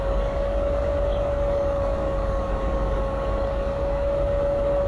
Hangar à Bananes, Boulevard des Antilles, Nantes, France - A compact street sweeper is cleaning the Ground, Hangar A Bananes, Nantes